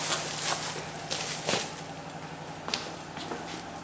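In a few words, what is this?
aluminium foil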